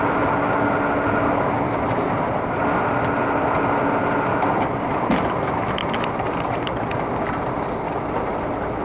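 Steady car engine and road noise as heard from a dash camera in a moving car, with a single sharp click about five and a half seconds in and a few faint ticks after it; the sound cuts off suddenly near the end.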